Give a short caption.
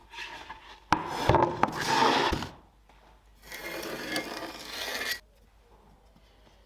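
Wood being slid and rubbed across a workbench.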